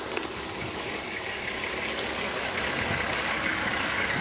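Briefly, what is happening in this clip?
Toyota Land Cruiser SUV driving past on a dirt road, its engine and tyres growing louder as it comes close and easing off as it moves away.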